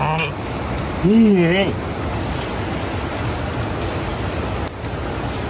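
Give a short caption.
Steady rushing outdoor noise throughout.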